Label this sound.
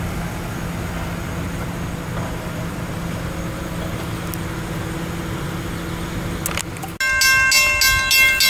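crossing bell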